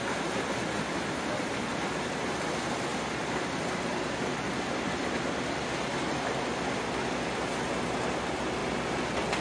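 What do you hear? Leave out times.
Yanmar bean combine harvester running steadily while cutting and threshing dry black soybean plants: an even, dense machine noise with a low engine hum underneath.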